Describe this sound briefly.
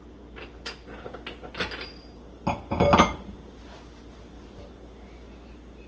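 Metal parts of a HydroVac brake booster clinking and knocking as a round metal plate is handled and set onto the assembly in a bench vise: a scatter of light strikes.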